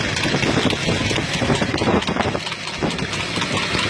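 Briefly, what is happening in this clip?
Motor vehicle engine running as it drives alongside a trotting horse-drawn tanga, with heavy road and wind noise and many short clicks scattered through it.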